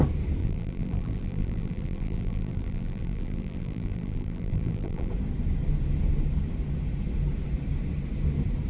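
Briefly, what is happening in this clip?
Class 460 electric multiple unit running at speed, heard through an open window: a steady rumble of wheels on rail with rushing air, and a handful of sharp clacks as the wheels pass over rail joints or points.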